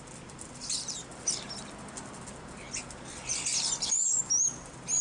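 European starlings fluttering their wings at a hanging suet feeder in several short bursts, the loudest about two thirds of the way in. Near the end come four short, high whistled notes that rise and bend.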